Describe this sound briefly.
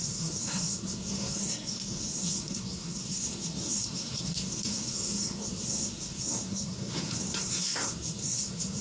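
Metal tongs and wire smoker racks clinking and scraping as racks of smoked salmon frames are pulled from the smoker.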